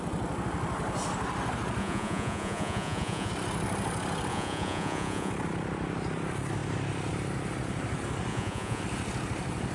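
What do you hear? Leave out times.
Heavy diesel trucks running in traffic, a steady low engine drone.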